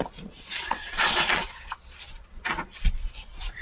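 Paper rustling and crackling as the stiff, layered pages of a thick handmade junk journal are turned and the book is opened flat, with a thump about three seconds in.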